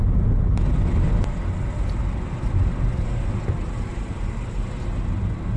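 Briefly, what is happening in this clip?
Car being driven, heard from inside the cabin: a steady low engine and tyre rumble.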